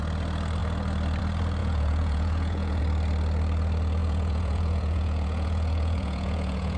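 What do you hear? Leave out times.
A 1930s US Forest Service Trail Tractor, a small crawler tractor with a carbureted engine, running steadily as it drives.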